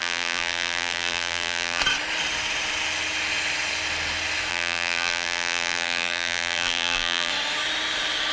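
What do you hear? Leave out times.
Electric drill running steadily with an abrasive rust-removal brush, scouring corrosion off a rusty steel car wheel. The motor holds one steady pitch under a rough, scratchy rasp that changes as the brush is pressed and moved over the metal, with a couple of brief knocks.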